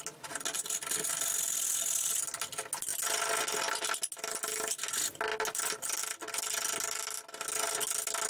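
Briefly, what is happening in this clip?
Screwdriver tip scraping a white crusty deposit out of the inside corners of a bare metal lamp housing. It makes a gritty metal-on-metal scratching with rapid clicks, over a faint steady ring from the metal, in long runs with brief pauses.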